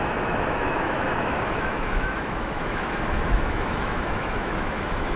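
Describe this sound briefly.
Jet engine noise from an Airbus A350-900's Rolls-Royce Trent XWB engines as it climbs out after takeoff.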